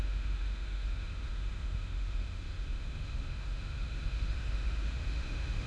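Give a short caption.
Motorcycle engine running at road speed, with a heavy steady rumble of wind and road noise on the body-mounted microphone.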